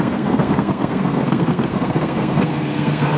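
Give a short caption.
Sport motorcycle engine at full track pace, its note rising and falling as the rider accelerates, shifts and brakes.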